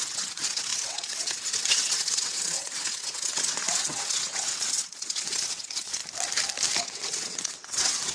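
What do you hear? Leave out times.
A plastic courier mailing bag crinkling and rustling as hands fold and pull it open, with brief pauses.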